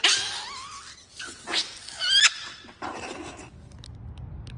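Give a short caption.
A small pet animal squealing.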